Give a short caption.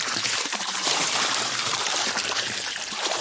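Water running and splashing steadily, a continuous trickling flow.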